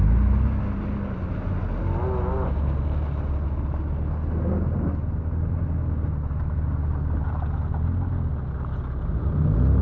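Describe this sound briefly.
Toyota Land Cruiser 80 driving slowly off-road through mud, its engine a steady low drone with the revs swelling and easing now and then.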